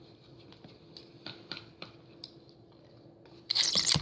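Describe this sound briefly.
Close-up plastic clicking and scratching as a toy launcher with a toothed ripcord is handled.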